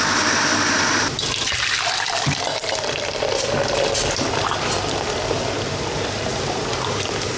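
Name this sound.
liquid pouring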